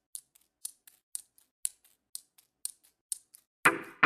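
Sharp, high clicks from a glucometer kit used as a percussion beat, about four a second with every other click louder. Near the end the full, louder beat of the track comes in.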